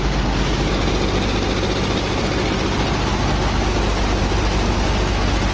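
The twin radial engines of a B-25J Mitchell bomber droning steadily in flight, heard from inside the cockpit as a loud, unchanging roar with a low engine hum beneath it.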